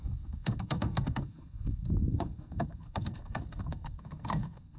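Plastic door trim of a Honda Fit's driver door clicking and snapping as the armrest piece is worked forward off its clips: a quick run of sharp clicks about a second in, more scattered clicks after, and the loudest snap about four and a half seconds in.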